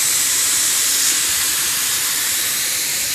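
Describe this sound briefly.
Compressed-air paint spray gun hissing steadily as a coat of paint is sprayed, the hiss swelling and easing slightly with each pass.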